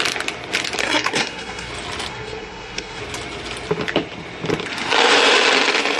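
Dry Texaroni pasta being poured, with the plastic bag crinkling: scattered clicks as pieces drop into the pot, then about five seconds in, a dense, continuous rattle as a stream of dry pasta pours into a clear plastic container.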